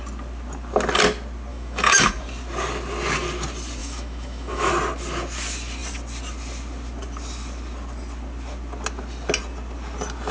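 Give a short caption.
Cast iron mechanical bank, a Book of Knowledge reproduction of the Bird Feeding Nest bank, being handled and its parts worked: sharp metal clacks and knocks at irregular intervals, with quieter scraping and rubbing between.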